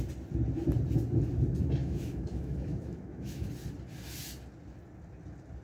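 A thunderclap during heavy rain: a sharp crack, then a loud low rumble that rolls on for a few seconds and slowly fades.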